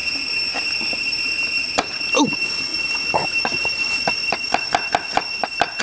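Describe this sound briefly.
A heavy cleaver chopping garlic, chilies and herbs on a round wooden chopping block: sharp knocks.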